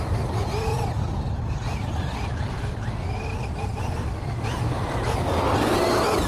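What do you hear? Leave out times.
Outdoor traffic ambience over a steady low hum.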